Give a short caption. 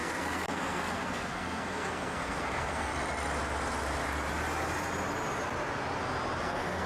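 Diesel engines of wheel tractor scrapers working hitched in push-pull pairs, a loud steady drone. The low engine note swells and eases several times as they load and haul.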